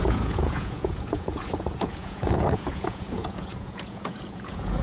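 Small fishing boat's engine running, easing off about a second in and picking up again near the end, with water splashing along the hull and scattered sharp knocks as the boat is manoeuvred onto a lobster-pot line.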